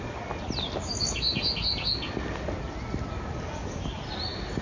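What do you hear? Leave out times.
Songbirds chirping and calling at a low level.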